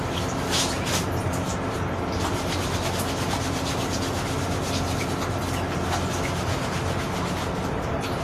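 Wet clothes being scrubbed together by hand in short, irregular rubbing strokes, over a steady low hum.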